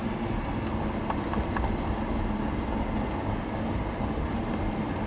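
Lamborghini Huracán's V10 engine running steadily at part throttle, a low rumble heard from inside the open-top cabin along with wind noise.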